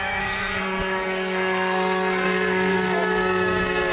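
Glow engine of an R/C trainer model airplane running steadily in flight, a high buzzing drone whose pitch rises slightly near the end.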